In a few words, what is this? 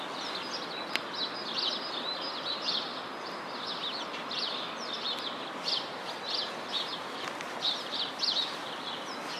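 birds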